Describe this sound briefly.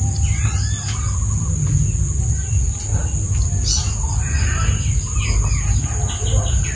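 Birds chirping outdoors in short, repeated calls, over a steady high-pitched hum and a low background rumble.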